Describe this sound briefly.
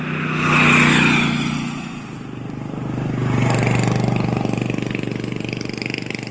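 Two motor vehicles passing one after another on a road.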